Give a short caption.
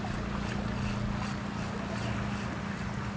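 A steady low hum over a wash of wind and lapping sea water around shallows, with faint soft ticks throughout.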